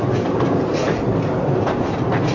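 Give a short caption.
Narrow-gauge railway carriage running over the track at low speed: a steady rumble with irregular sharp wheel clicks over the rail joints.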